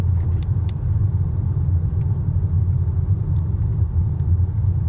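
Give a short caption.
Steady low rumble of a car's engine and tyres heard from inside the cabin while driving, with a few faint clicks.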